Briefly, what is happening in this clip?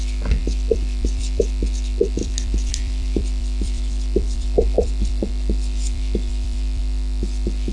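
Light, irregular taps and knocks over a steady electrical hum.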